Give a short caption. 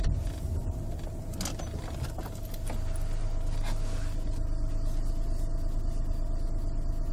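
Car engine running, heard from inside the cabin.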